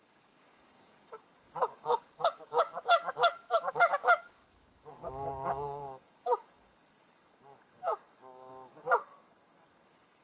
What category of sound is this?
Soundscapes > Nature